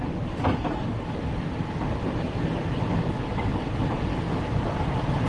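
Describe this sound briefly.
Mild-steel economy passenger coach running at speed: a steady rumble of wheels on rail with clicks over the rail joints.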